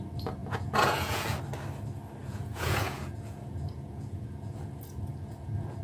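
Two brief scrapes, about half a second in and again about two and a half seconds in, of a pen and a steel ruler moving over pizza-box cardboard while lines are marked out, with a few faint ticks over a low steady room hum.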